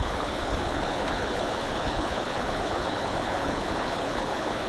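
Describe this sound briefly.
Heavy rain pouring down steadily onto a grassy yard.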